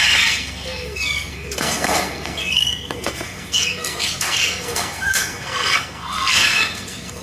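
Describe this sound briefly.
Agitated military macaws calling in a string of short squawks and lower grumbling calls, many sliding in pitch, mixed with sharp clicks.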